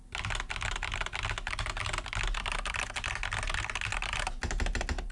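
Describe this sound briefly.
Typing on a Lofree 1% mechanical keyboard: a dense run of keystrokes on light, pre-lubed Kailh Jellyfish linear switches under thick, hollow polycarbonate keycaps, with a few short breaks. The hollow, thick keycaps give the keyboard its distinctive typing sound.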